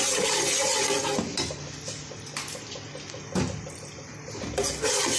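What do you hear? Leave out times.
Cumin seeds frying in hot oil in a nonstick pan, a steady sizzle.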